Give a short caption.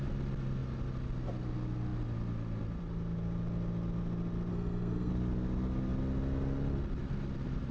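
BMW R1200RS LC's liquid-cooled boxer twin engine running under way.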